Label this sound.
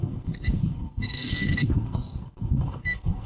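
metal detector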